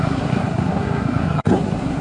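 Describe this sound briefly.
Portable generator's small engine running steadily with an even hum.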